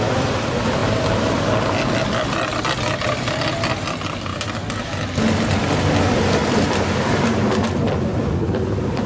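Lowered first-generation Mazda RX-7 with tall upswept takeyari exhaust pipes, its rotary engine running at low revs as the car creeps past. About halfway through the sound cuts to a louder, deeper-toned engine of another modified old car pulling away slowly.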